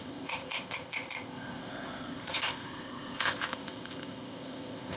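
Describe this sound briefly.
Hand-cranked cast-metal meat grinder crushing hard lollipop candy: bursts of crunching and cracking as the auger breaks the candy, with separate sharp cracks and clicks between the bursts.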